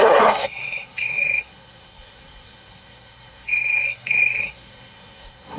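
A telephone ringing in the British double-ring pattern: two short rings close together about half a second in, and again about three and a half seconds in, much quieter than a loud dense sound that cuts off abruptly just under half a second in.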